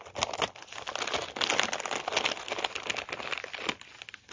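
Dense, irregular crinkling and crackling, many quick crackles close together, easing off near the end.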